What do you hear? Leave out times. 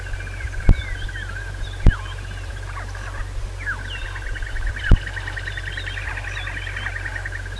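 Outdoor bush ambience at a waterhole: several birds chirping and calling over a steady high-pitched drone, with scattered sharp clicks and a constant low hum.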